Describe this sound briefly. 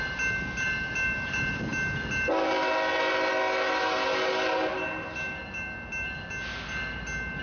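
A GE ES44AC diesel locomotive's multi-chime air horn blowing for a grade crossing in long and short blasts, the sequence ending in a long one. After the horn stops, the heavy diesel engines rumble past at close range as the loaded coal train comes over the crossing.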